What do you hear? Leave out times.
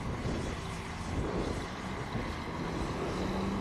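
Tipper dump truck's diesel engine running as its raised bed tips out a load of dirt.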